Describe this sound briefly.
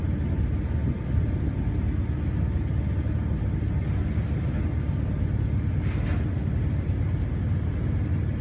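Car ferry's engine running steadily under way, a constant low drone.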